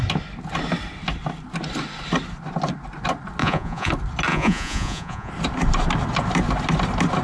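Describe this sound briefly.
A hand key working a T40 seat-rail bolt loose under a car seat: irregular metallic clicks and small scrapes as the key is turned and re-seated.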